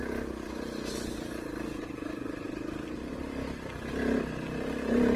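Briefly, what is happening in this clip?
KTM off-road motorcycle engine running under changing throttle, its pitch rising and falling as it is ridden along a rutted dirt trail. A few sharp knocks and rattles are heard along the way.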